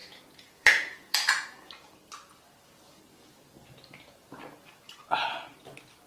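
Close-miked mouth and drinking noises from a person eating spicy food: a few short, sharp mouth and breath sounds in the first second and a half, then swallowing from a drink can about five seconds in, while the chili heat is strong.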